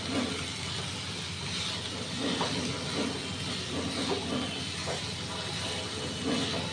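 Diced vegetables frying in a nonstick kadhai over a steady hiss, while a spatula stirs and scrapes them against the pan in short, irregular strokes.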